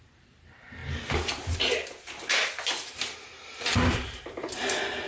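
Rustling and knocking from someone moving about and handling things on a tiled bathroom floor, with one sharp thump about four seconds in.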